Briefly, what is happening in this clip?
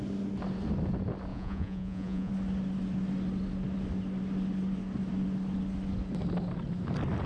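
Yamaha FX HO WaveRunner's four-stroke engine running at a steady cruising pitch under way, with water rushing past the hull and wind buffeting the microphone.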